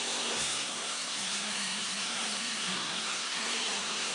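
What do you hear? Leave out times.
Chainsaw running under load as it cuts into a log.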